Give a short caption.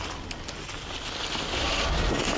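Wind buffeting the action camera's microphone while an electric fat bike rides over thin snow, with rumbling tyre and bike noise.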